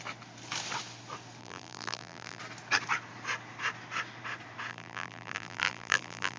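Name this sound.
dog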